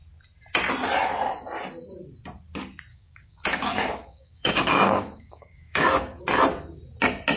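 Spatula stirring thick curry in a wok, scraping and knocking against the pan in a series of short, separate strokes.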